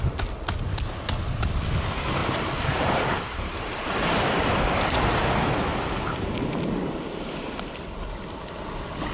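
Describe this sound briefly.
Sea surf breaking and washing up the shore in slow swells, with wind rumbling on the microphone.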